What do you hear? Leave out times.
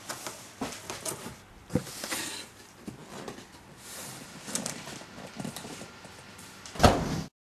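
Rustling and scattered light knocks as a knit sweater is folded and handled with plastic wrapping and cardboard on a worktable.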